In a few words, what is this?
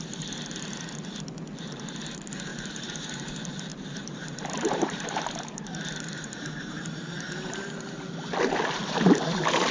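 fishing reel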